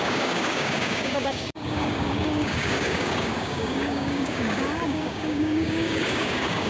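Small waves washing and lapping in the shallows right beside the microphone, swelling and fading in gentle surges, with wind on the microphone. The sound breaks off for an instant about one and a half seconds in.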